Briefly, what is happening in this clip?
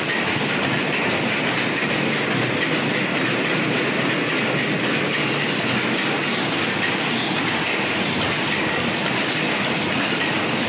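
High-speed paper cup forming machine running at full speed, a steady, dense mechanical clatter with no pauses.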